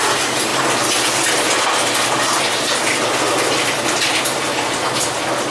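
Two cats scuffling on carpet, a steady rustling hiss of fur and pile with light scratchy clicks. The tail of a short, low cat call is heard right at the start.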